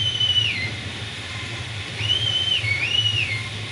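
Steam whistle of the narrow-gauge steam locomotive 764.408 'Cozia 1' blowing three high toots: one at the start, then two shorter ones close together about two seconds in, each dropping in pitch as it closes. Steam hisses steadily underneath.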